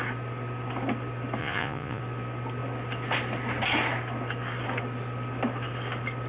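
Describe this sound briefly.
Sewer inspection camera being pushed along a drain pipe: irregular clicks and knocks from the camera head and push cable over a steady electrical hum.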